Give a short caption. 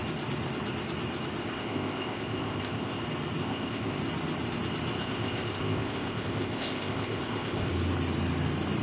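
Pan of pork and chicken adobo simmering in broth on the stove.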